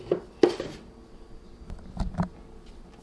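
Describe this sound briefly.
Kitchen handling noise: a metal baking sheet being moved, with a few separate knocks and scrapes.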